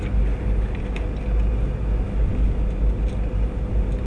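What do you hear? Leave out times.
Steady low room hum with light handling noise.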